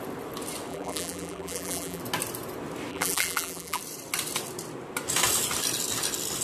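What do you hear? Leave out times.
Hard-plastic rattle toys hanging from a baby play gym being shaken and knocked by hand: repeated clicks and clacks, with stretches of steady rattling.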